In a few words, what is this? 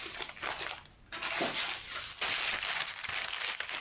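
parchment paper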